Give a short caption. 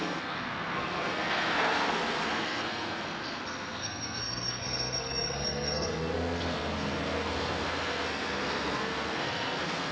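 Street traffic at a city intersection: cars passing and engines running.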